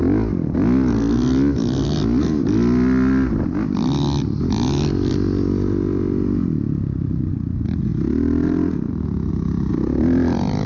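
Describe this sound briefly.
Dirt bike engines revving up and down over and over, several at once, as the bikes ride through sand dunes.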